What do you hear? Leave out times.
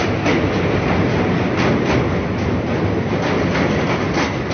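Passenger train running along the track, heard from inside a coach at the window: a steady rumble and hiss of wheels on rail, with a few sharp clacks.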